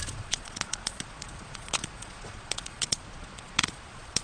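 Wood campfire crackling, with sharp irregular pops a few times a second. There is a louder knock right at the start as the fire is tended.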